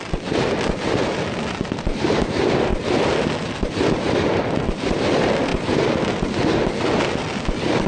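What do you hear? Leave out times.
Aerial fireworks bursting overhead.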